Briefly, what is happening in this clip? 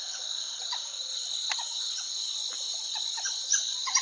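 Titi monkeys (mono tocón) calling over a steady high-pitched insect drone.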